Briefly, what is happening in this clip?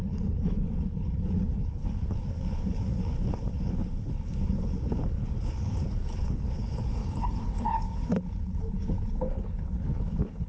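Steady low rumble of wind and rough-ground vibration on a bicycle-mounted camera while riding a cyclocross bike over dirt and gravel, with a few scattered knocks and rattles from bumps.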